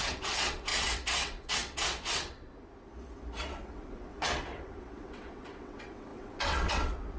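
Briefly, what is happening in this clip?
Cordless drill driving screws into a steel rack frame in short bursts.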